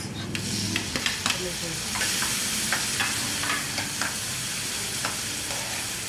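Chopped vegetables frying in a pan as chopped tomatoes are tipped in and stirred. The sizzle grows louder about one and a half seconds in, with a spoon clicking against the pan at intervals.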